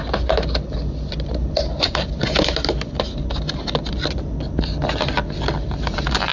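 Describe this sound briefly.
Breakfast food packaging being handled.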